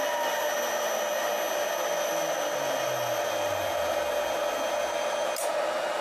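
VEVOR 3 kW milling spindle winding down after switch-off, its faint tone falling steadily in pitch over about five seconds as the frequency converter brakes it to a standstill, under a steady fan-like hiss. A single sharp click about five and a half seconds in: the control unit's relay dropping out once the spindle has stopped.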